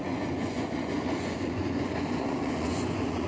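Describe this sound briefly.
A train running on track, a steady rumble with repeated clicks.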